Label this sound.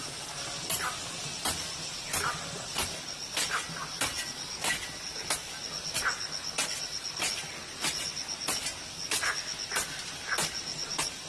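hoe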